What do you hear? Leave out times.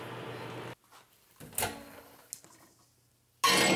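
Microwave oven in use.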